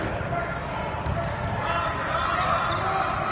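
A basketball bouncing on a hardwood gym floor during a game, with faint voices of players and spectators in the hall behind it.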